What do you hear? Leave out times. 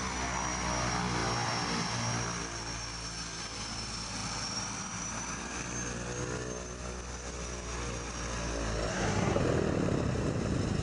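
Turbo Thrush crop-spraying plane's turboprop engine running as it taxis past at close range: a steady high turbine whine over the propeller's drone.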